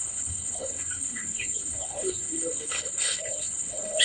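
Steady high-pitched drone of forest insects, with a few faint low bird whistles scattered through it; a louder rustle comes near the end.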